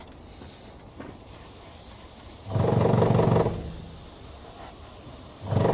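Airbrush hissing as it sprays yellow primer, with two loud low buzzes about a second long, around two and five seconds in.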